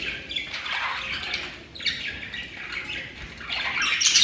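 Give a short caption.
A flock of budgerigars chattering, with continuous overlapping chirps and squawks.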